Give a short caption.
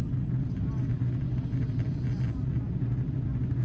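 Steady low drone of an Airbus A330's engines and airflow, heard inside the passenger cabin in flight. It runs loud and unchanging throughout.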